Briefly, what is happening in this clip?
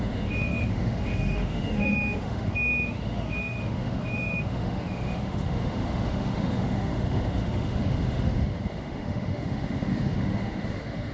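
Reversing alarms of coaches beeping over low engine rumble.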